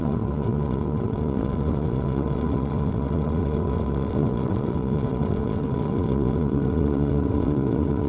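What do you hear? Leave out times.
Interior sound of a Class 180 diesel multiple unit pulling away, its underfloor Cummins diesel engines running under power with a steady whine of several held tones over a low rumble.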